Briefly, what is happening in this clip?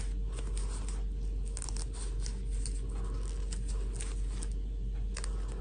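Close handling noise of a cloth doll skirt being pulled onto a plastic fashion doll's body: irregular fabric rustling and small plastic clicks.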